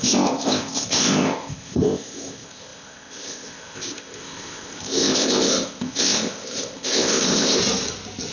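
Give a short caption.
Kitchen knife cutting an onion on a wooden cutting board.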